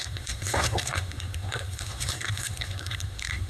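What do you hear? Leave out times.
Small plastic toy parts being handled and pressed onto a plastic toy vehicle: irregular light clicks and taps, some in quick little clusters.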